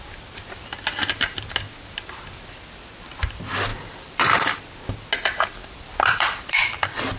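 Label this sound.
plastic clicks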